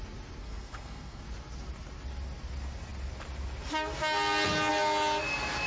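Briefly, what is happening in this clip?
Red Hen diesel railcar running past with a steady low rumble.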